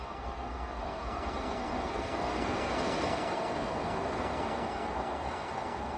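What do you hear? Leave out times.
Train of new E131 series EMU cars, hauled by a locomotive, rolling past with steady wheel-and-rail rumble.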